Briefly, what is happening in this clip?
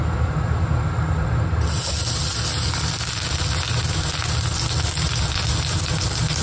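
Sliced onion and minced garlic sizzling in hot oil in a nonstick frying pan, stirred with a wooden spatula that scrapes and taps the pan now and then.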